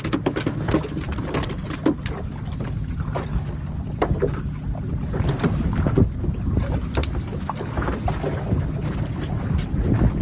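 Wind buffeting the microphone and water slapping against a small boat's hull on choppy sea, with irregular sharp knocks and clicks throughout.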